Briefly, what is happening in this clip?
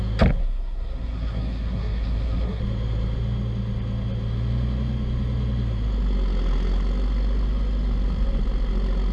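Farm tractor's diesel engine running steadily close to the microphone.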